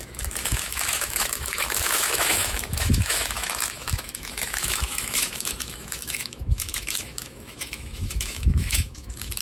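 Clear plastic strips of packaged diamond-painting drills crinkling and crackling as they are unfolded and handled. A short, steady hum comes in near the end.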